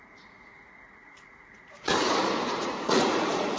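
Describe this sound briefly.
Tennis balls struck by rackets and bouncing on an indoor hard court during a rally.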